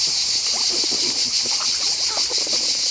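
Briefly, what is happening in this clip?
Small children splashing lightly in a shallow plastic tub of water, with short baby vocal sounds. Under them runs a steady high-pitched hiss with a fast pulse.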